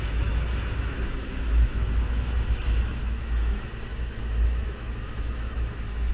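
Small Yamaha Zuma 50cc scooter engine running steadily while riding, under a heavy, uneven wind rumble on the microphone.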